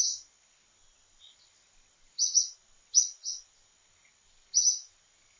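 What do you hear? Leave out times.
A bird chirping over and over.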